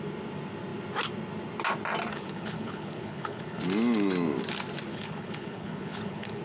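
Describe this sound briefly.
A cardboard shipping box being opened and handled: scattered taps, knocks and scrapes.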